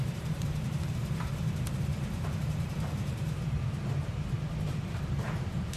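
A steady low hum with a few faint, scattered clicks.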